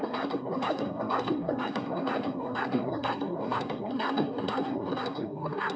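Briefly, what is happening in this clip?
Electric home sewing machine stitching at a steady pace.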